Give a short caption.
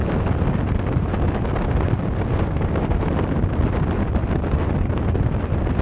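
Wind rushing over the microphone of a motorcycle-mounted camera at highway speed, over the steady low drone of the touring motorcycle's engine.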